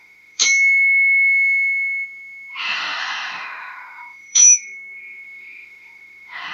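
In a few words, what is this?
chime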